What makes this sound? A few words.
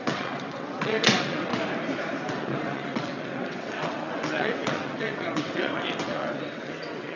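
basketball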